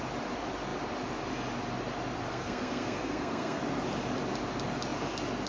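Milky tea simmering in a steel saucepan on an electric cooktop: a steady hiss with a low hum, and a few faint ticks in the second half.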